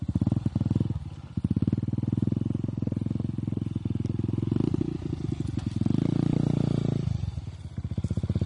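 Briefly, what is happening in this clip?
Motorcycle engine running at low speed on a rough dirt trail, its level swelling and dipping repeatedly with the throttle.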